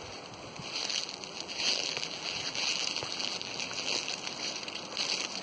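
Footsteps crunching through a thick layer of dry fallen leaves, an irregular crackle about once a second, with a few dull thuds near the start.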